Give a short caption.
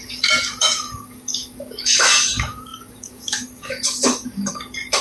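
Spoons clinking and scraping on plates as food is scooped and eaten, a scatter of short, irregular clicks and knocks.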